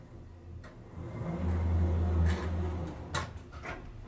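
Elevator machinery at work: a low motor hum that swells for about a second and a half and then fades, with sharp clicks and knocks of relays and doors, several close together near the end.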